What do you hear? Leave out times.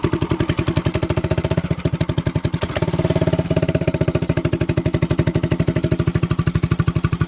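Predator 212cc single-cylinder four-stroke engine on a go-kart, running at idle through old rusty 4-1 exhaust header pipes held to its exhaust port.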